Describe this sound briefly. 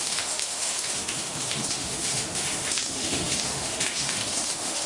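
Steady rain falling on hard surfaces, a dense hiss of many small drop ticks that stays even throughout.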